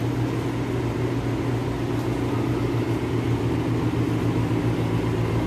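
Steady low machinery hum filling a shop interior: a constant droning tone with a few higher overtones over a soft even hiss, typical of running air-conditioning or refrigeration equipment.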